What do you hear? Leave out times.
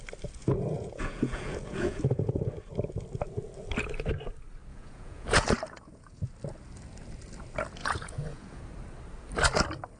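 Water sloshing and gurgling, with a few sharp knocks scattered through.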